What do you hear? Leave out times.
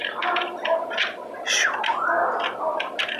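Rooster pecking at dirt ground: a rapid, irregular run of sharp beak clicks, with a few short low clucks mixed in.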